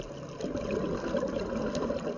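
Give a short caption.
Scuba diver breathing on a regulator underwater, five slow breaths.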